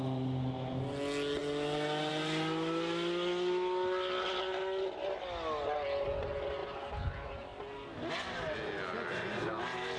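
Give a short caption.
Turbocharged race car engine under hard acceleration.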